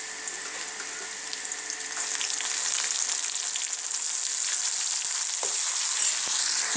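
Ground masala paste and sliced onions frying in hot oil in a wok, sizzling steadily; the sizzle grows louder about two seconds in. A steel spoon stirs through it with a few light knocks against the pan near the end.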